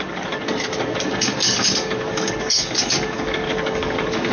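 Electric rotisserie motor humming steadily while a stainless perforated basket spit is fitted onto its drive, with two short runs of metal clicking and clanking about one and a half and two and a half seconds in.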